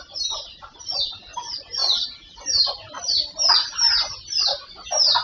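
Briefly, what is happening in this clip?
Birds calling.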